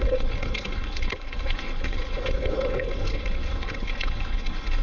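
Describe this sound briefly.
Underwater ambience heard through a camera housing: a steady faint crackling, with a few sharp clicks and some soft low whooshes of water movement.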